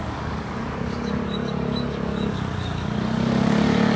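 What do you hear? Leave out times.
Street traffic: car and other vehicle engines running and passing on the road.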